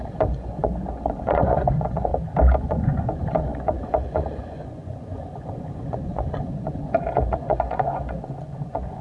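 Underwater sound heard through a speargun-mounted camera's housing: a steady low water rush with irregular sharp clicks and knocks, the loudest about one and a half seconds in.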